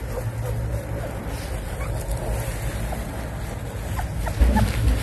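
Young 18-day-old Lycan Shepherd puppies giving a few short, faint squeaks and whimpers as they move about in shredded-paper bedding, with the paper rustling. A couple of low thumps near the end.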